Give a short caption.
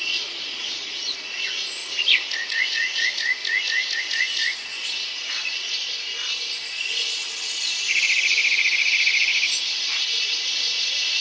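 A steady, high insect chorus with several birds calling over it.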